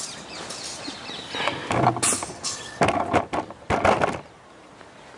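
Camera handling noise: rustling and scraping with several knocks as the camera is picked up and moved, loudest in the middle and dying down shortly before the end.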